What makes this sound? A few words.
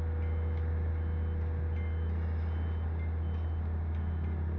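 dredge engine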